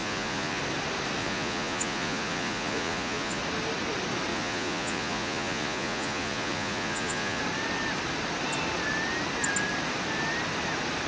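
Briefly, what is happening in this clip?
Steady rush of a waterfall: white water pouring over a low river falls, an even unbroken roar at a constant level.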